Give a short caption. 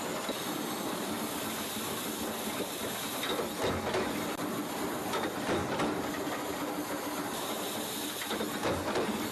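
Several flywheel-driven mechanical punch presses running together, a steady machine din packed with quick clanking strokes as the dies stamp printed sheet-metal tea-jar parts.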